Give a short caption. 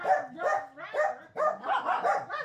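Two small dogs barking and yipping in rapid, overlapping calls as they excitedly greet their owner.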